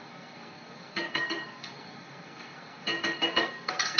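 A metal spoon clinking against a bowl: a quick run of taps about a second in and another about three seconds in, each ringing briefly, as paste is knocked off the spoon into the bowl.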